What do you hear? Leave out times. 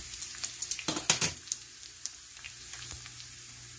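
Pepperoni and salami slices sizzling and crackling in oil in a frying pan, nearly done and crisping.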